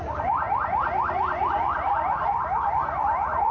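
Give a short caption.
Police vehicle siren in yelp mode.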